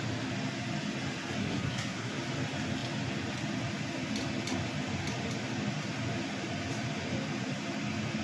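French fries deep-frying in hot oil in an iron kadai: a steady sizzle, with a few light clinks of the slotted steel spoon against the pan.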